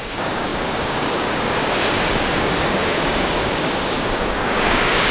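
Ocean surf breaking and washing up a sandy beach, a steady roar of white water that swells as a wave breaks about four seconds in.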